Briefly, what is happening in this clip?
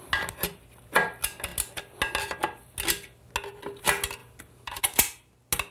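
Flat steel snap ring being worked into its groove in a TH400 transmission case with a screwdriver: irregular metallic clicks, scrapes and short ringing clinks.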